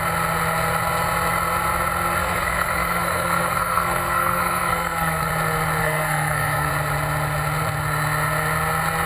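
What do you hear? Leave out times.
BMW S1000RR's inline-four engine running hard at high revs on track, with wind noise.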